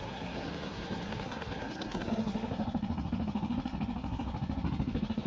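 Small outboard motor on a Solo Skiff running, with water rushing along the hull. A little over two seconds in it changes to a loud, rapid, even pulsing that lasts about three seconds.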